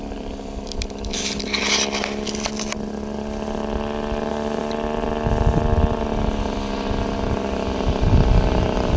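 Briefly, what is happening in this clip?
Engine of a 33%-scale Aeroworks Extra 300 radio-control aerobatic plane in flight.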